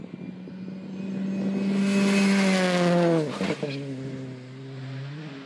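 WRC2 rally car's turbocharged four-cylinder engine at steady high revs, growing louder as the car approaches, loudest about two and a half seconds in, then dropping sharply in pitch as it passes close by and pulls away, with a short rise in revs near the end.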